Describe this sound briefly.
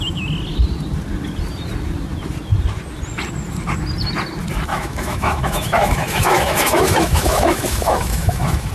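Irish wolfhounds on a morning run across rough grass: mostly faint outdoor quiet with scattered small high chirps.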